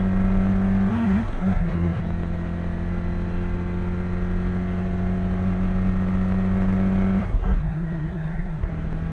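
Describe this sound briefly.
Rally car engine heard from inside the cabin, accelerating hard through the gears: its pitch climbs steadily in each gear and drops sharply at each of several upshifts.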